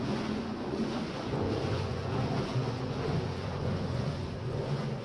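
Wading through water in a flooded mine tunnel: continuous splashing and sloshing of boots moving through the water.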